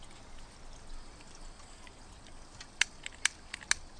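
Three sharp clicks about half a second apart, starting about three seconds in, as a hand lighter is sparked to light the gas burner of a gas-fired Roundhouse live-steam garden-railway locomotive. Under them runs a steady low rushing noise.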